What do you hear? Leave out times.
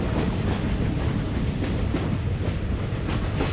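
Indian Railways passenger train running along the track: a steady, loud rumble of the coaches with wheels clacking over rail joints.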